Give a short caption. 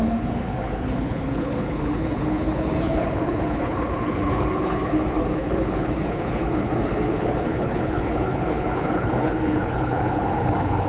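Metro train's electric traction motors heard from inside the car as it starts from a station and accelerates.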